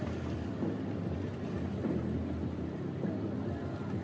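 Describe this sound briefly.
River rapids rushing steadily.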